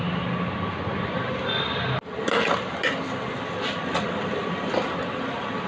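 Onions and chillies sizzling steadily in oil in a frying pan. After a brief break, a steel spoon stirring the pan clinks and scrapes against it several times.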